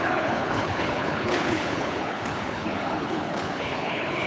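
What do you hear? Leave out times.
Boxing gloves smacking coaches' focus mitts in irregular runs of sharp hits, from several pairs working at once. Under them runs a steady murmur of crowd voices in a large sports hall.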